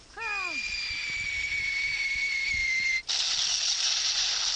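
A short falling cry, then a steady high whistling tone held for about three seconds and drifting slightly lower. It gives way to a loud hiss of noise that cuts off abruptly.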